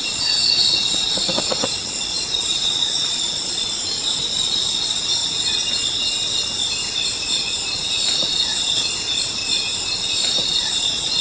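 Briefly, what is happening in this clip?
Tropical night-time insect chorus: many crickets and other insects calling together in a dense, steady, high-pitched trill at several layered pitches.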